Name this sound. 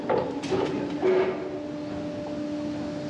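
gutter scraper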